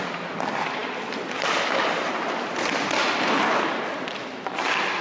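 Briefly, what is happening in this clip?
Ice skate blades scraping and carving across rink ice in repeated swishes, with several sharp knocks from pucks or sticks.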